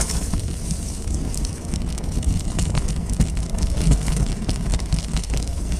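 Mountain bike riding along a dirt singletrack, heard from a camera on the bike or rider: a steady low wind rumble on the microphone under a dense run of clicks and crackles from the tyres rolling over loose dirt and debris.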